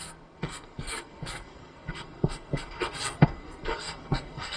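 A pen writing on paper: short, irregular scratching strokes as a word is written out by hand.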